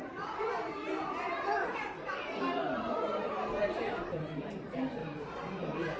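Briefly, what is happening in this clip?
Indistinct overlapping chatter of many voices, adults and small children together, with no one voice standing out.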